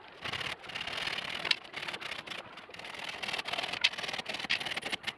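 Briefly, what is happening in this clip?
Loose wooden slats knocking and clattering against each other and the wooden frame as they are handled.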